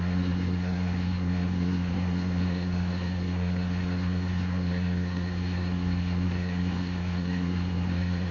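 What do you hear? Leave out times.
Caterpillar excavator's diesel engine and hydraulics running hard to power a vibro hammer that is driving a steel plate pile into sand: a loud, steady deep hum.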